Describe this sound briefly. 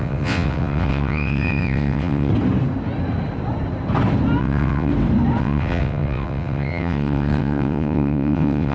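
Gerstlauer spinning roller coaster car rumbling along its steel track, the rumble swelling and fading as it moves through the layout.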